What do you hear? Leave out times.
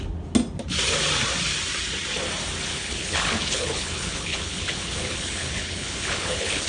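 A few light clicks and knocks.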